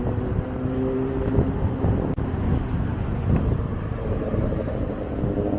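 Street traffic: a vehicle's engine or motor hum rises slowly in pitch as it accelerates, over a steady road rumble. A second rise starts near the end.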